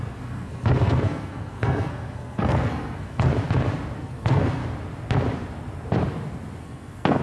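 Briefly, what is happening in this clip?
Aerial fireworks display: shells bursting in rapid succession.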